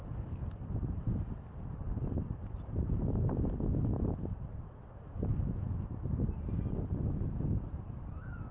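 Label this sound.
wind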